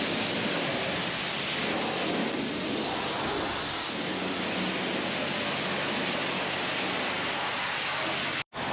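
Car-wash pressure wand spraying water onto a dirt bike: a steady, loud hiss of spray. It is broken by a sudden brief drop-out near the end.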